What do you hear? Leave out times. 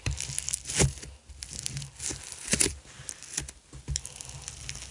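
Fingers squeezing and pulling apart foam slime, a fine crackling and tearing with many small pops.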